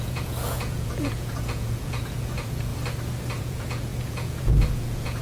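Steady, regular ticking at about four ticks a second over a low hum, with a single thump near the end as the loudest sound.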